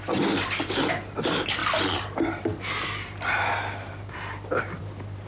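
Water splashing in a washbasin as a man scoops it onto his face in a series of short splashes, blowing and spluttering breaths between them, then rubbing his face dry with a towel.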